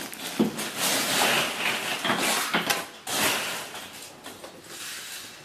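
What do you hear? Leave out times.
Yellow larvae sizzling as they cook in a metal wok, with a metal spatula stirring them, scraping and knocking against the pan.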